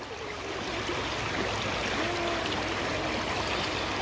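Shallow river running over stones, a steady rushing of water heard close to the surface.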